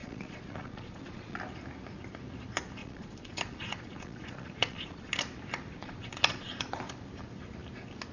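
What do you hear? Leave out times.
Cat chewing and crunching on a small bird: faint, irregular crunches and clicks.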